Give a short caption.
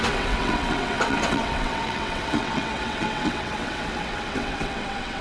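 A train running through the station, its wheels clicking and clattering over rail joints and points, with a high whine that slowly falls in pitch.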